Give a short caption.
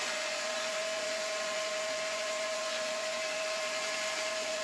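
Electric motor running.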